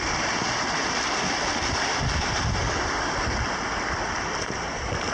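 Steady rushing of wind and small waves lapping on a shoreline, with a few low gusts of wind buffeting the microphone about halfway through.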